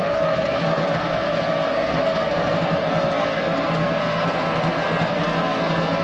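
Kioti CK2610 compact tractor's diesel engine running steadily at an even speed.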